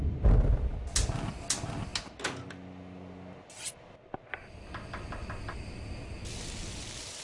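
A run of knocks and clanks, the heaviest a thump about half a second in, then a quick string of ticks and a steady hiss that grows stronger near the end.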